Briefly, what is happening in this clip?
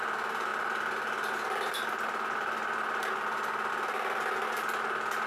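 Film projector running: a steady, rapid mechanical clatter over a constant hum.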